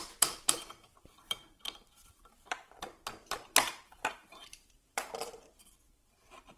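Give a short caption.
Metal electric unicycle pedal plates and their hardware clinking and clicking as they are handled and fitted to the pedal hanger.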